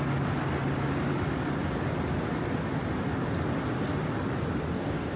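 Rubber-tyred Montreal Metro train moving along the station platform: a steady, loud rumble with a low hum running under it.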